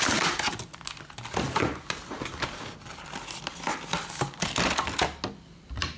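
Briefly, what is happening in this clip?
Packaging crinkling and tearing as it is pulled open by hand.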